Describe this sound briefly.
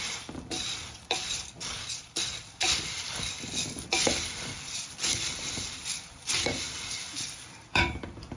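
Wooden spoon stirring and tossing puffed rice (mamra) in a stainless steel pot as it roasts on a low flame: a dry rustle of grains with irregular scrapes and knocks of the spoon against the pot.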